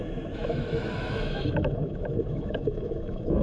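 Underwater sound of scuba regulator breathing heard through a camera housing: a low, continuous rumble of exhaled bubbles, with a hissing inhale about half a second in and another burst of bubbles near the end.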